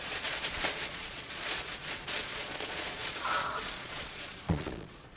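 White tissue paper crinkling and rustling as it is pulled open by hand, a dense run of crackles, with a single low thump near the end.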